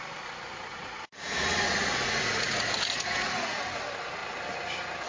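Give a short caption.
A car's engine runs at low speed as its front tyre rolls over and crushes hard objects: a plastic computer keyboard, plastic toys and a clay pot. There are scattered cracks and snaps.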